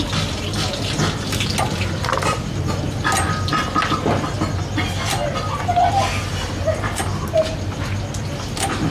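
Scattered sharp clicks and cracks of crab shells and claws being cut and handled on a boti blade.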